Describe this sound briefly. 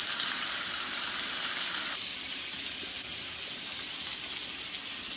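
Chicken breasts sizzling on the griddle of a Coleman two-burner propane camp stove, a steady hiss.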